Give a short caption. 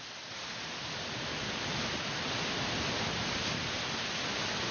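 River water pouring over a weir and rushing through rocky cascades.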